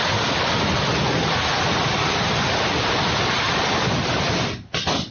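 A long string of firecrackers going off, the bangs so rapid they merge into one dense, continuous crackle. Near the end it breaks up into a few separate bursts with short gaps between them.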